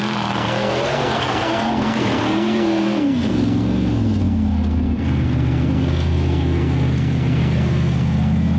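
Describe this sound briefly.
Rock bouncer race buggy's engine revving hard again and again as it climbs a steep dirt hill, the pitch rising and falling with each burst of throttle.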